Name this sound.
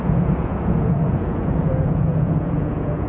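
wind noise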